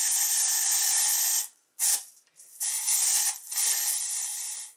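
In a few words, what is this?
CO2 gas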